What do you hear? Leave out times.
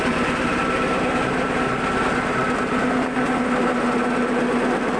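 Soybean cracking and hull-separating machine running steadily while it processes soybeans, a continuous mechanical hum with a constant pitch that does not change.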